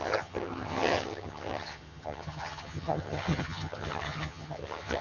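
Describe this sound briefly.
Dense, irregular rustling and crackling of tall reeds and grass brushing against someone pushing through them, with occasional low wind buffets on the microphone.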